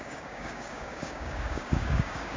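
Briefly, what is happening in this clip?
Shallow mountain river running low over a wide stony bed.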